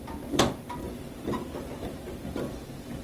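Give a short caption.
Brass door knob being turned and handled: a few irregular light clicks of the knob and its latch.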